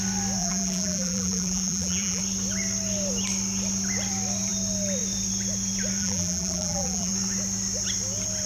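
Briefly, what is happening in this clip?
Tropical forest insect chorus, a loud, steady high-pitched drone, with a steady low hum underneath.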